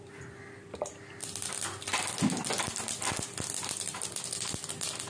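Sesame oil in a steel kadai starts to sizzle and splutter about one and a half seconds in, with a dense run of sharp crackling pops as the hot oil fries.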